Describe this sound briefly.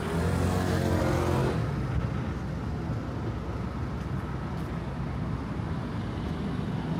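Busy street traffic with a steady engine hum.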